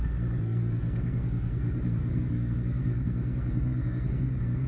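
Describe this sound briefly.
Triumph Street Triple 675's three-cylinder engine with an Arrow aftermarket exhaust, heard from the saddle.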